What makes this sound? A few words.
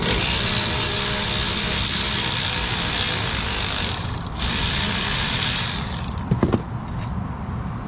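power tool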